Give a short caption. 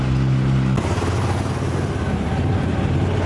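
Car engines running at low speed.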